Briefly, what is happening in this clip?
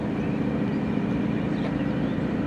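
Diesel engines of two GE locomotives, a BC Rail C40-8M and a Canadian Pacific AC44CW, running as they shove in the yard.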